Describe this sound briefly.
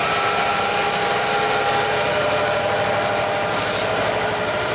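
Union Pacific SD70ACe diesel-electric locomotives passing close by under power, a loud steady running sound with several held tones and a high whine over it. Covered grain hopper cars roll past behind them.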